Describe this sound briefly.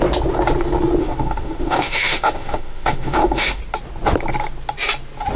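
Steel mower frame rails and a plate being moved about on a steel work table: repeated clanks, clinks and scrapes of metal on metal, with a hum underneath that comes and goes.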